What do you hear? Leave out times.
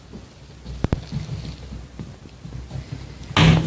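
Hollow bumps and knocks in a bathtub.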